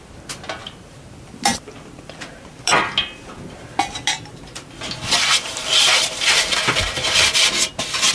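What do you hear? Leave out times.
Metal baking trays handled and rubbed, with scraping and light knocks, as they are greased and floured.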